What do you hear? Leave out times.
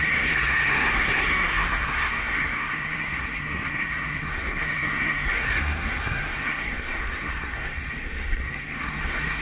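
Rolling noise of a bicycle ridden over a paved path, picked up by a GoPro on the bike.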